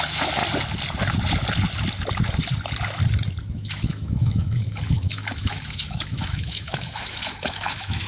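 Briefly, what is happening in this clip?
Irregular splashing and sloshing of shallow muddy water as a person wades through it and works a bamboo fish trap in the water.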